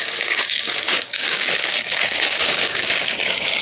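Thin clear plastic packaging crinkling and crackling continuously as it is handled and opened.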